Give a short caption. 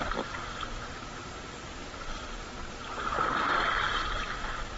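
Water sloshing and small splashes around an inner-tube float, mixed with the rustle of a woven plastic bait sack being handled.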